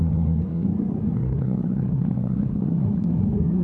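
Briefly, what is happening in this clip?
Exhaust drone of a 2024 Ford Mustang GT's 5.0 L V8 through a MagnaFlow Competition Series cat-back with quad split rear exit, heard inside the cabin while cruising in Track mode.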